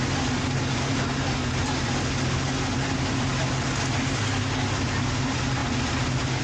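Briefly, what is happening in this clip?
Bus engine running steadily while under way, with a constant low hum over the noise of the tyres on the road.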